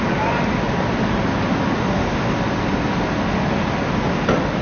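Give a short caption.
Steady street noise of traffic and running vehicle engines, with people's voices faintly in the background.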